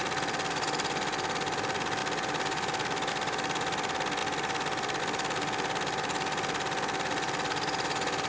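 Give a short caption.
Cine film projector running: a steady whirring with a high whine and the fast, even clatter of its film-advance mechanism.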